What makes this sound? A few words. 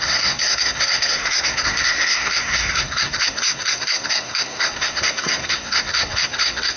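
bird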